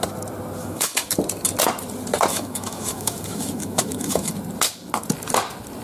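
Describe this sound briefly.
BeaverCraft AX6 bushcraft hatchet splitting kindling on a wooden chopping block.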